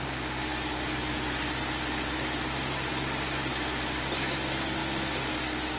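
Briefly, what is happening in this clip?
Kubota U50 mini excavator's diesel engine running steadily while the boom and bucket are worked, its pitch dipping briefly now and then.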